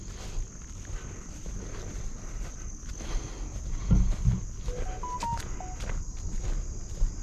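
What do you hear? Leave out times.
A steady high-pitched drone of late-summer insects.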